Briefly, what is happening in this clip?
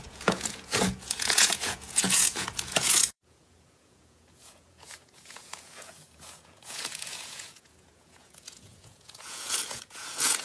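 Hands pressing and kneading a large tub of soft, fluffy slime, giving dense crackling and sharp popping clicks.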